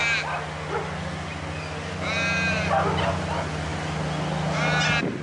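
Long-billed corellas calling: three short cries about two and a half seconds apart, each rising and falling in pitch, over a steady low hum.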